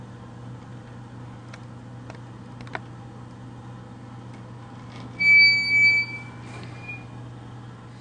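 Restroom room tone with a steady low hum and a few light clicks. A little past the middle a loud, high-pitched squeal sounds for about a second, swelling twice, then a short rising squeak follows.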